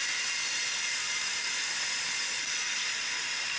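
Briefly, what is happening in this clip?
Bridgeport vertical mill's spindle running with a twist drill cutting into 7075 aluminum: a steady high hiss with faint whining tones.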